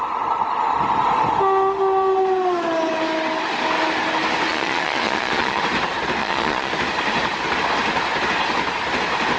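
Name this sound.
train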